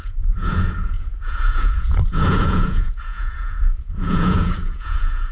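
A person breathing hard, three long breaths a couple of seconds apart, over a steady low rumble.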